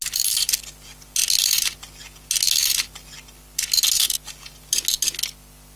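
Five short bursts of rapid, crisp clicking or snipping, each about half a second long and about a second apart.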